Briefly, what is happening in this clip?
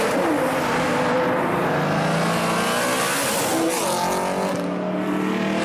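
Several high-performance cars accelerating hard one after another, engines revving up through the gears with steep rising pitch climbs.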